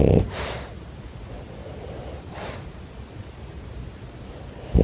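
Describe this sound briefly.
French bulldog snoring while awake.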